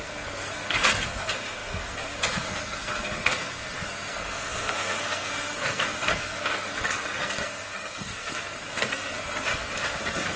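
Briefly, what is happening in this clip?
Komatsu PC200 hydraulic excavator's diesel engine running steadily under working load as it digs and swings. Sharp metallic knocks from the bucket and boom come through now and then.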